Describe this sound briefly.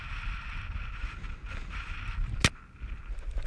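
Strong wind buffeting a dog-mounted GoPro action camera's microphone: a steady low rumble with a higher whistle that swells and fades.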